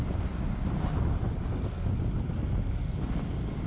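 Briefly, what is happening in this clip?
Bajaj Avenger 220 motorcycle on the move: steady wind rushing over the microphone, with the engine and road noise running beneath it.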